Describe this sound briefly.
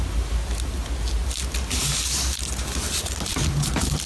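Paper rustling and scraping as hands press and rub a paper image card flat onto a cardstock page.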